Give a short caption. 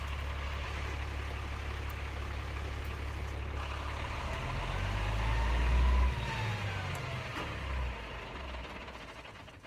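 Truck engine idling with a steady low hum.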